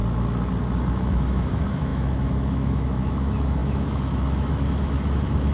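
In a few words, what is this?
backhoe loader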